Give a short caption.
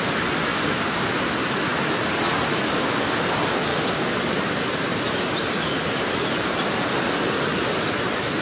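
Nature ambience: a steady chorus of insects, most likely crickets, trilling at one high pitch, over a constant rush of wind.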